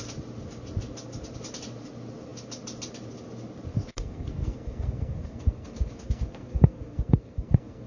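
Small terrier sniffing at a rat cage in rapid bursts of short hissy sniffs, then a run of soft thumps and several sharp knocks as its nose bumps the cage's plastic base.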